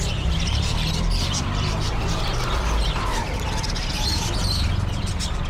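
A flock of caged budgerigars chirping, many short calls overlapping, over a steady low rumble.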